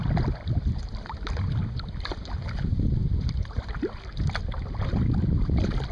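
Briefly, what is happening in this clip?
Small splashes and drips of water from a kayak paddle, with wind rumbling on the microphone in low swells.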